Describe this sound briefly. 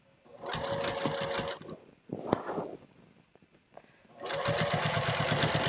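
Sewing machine stitching in two short runs.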